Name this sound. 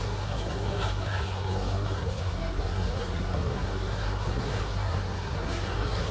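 bulldozer engine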